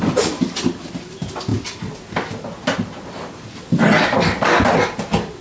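Puppies at play, giving small whimpers and growls that are loudest about three and a half to five seconds in, among light knocks and scratches as they clamber over a plastic laundry basket.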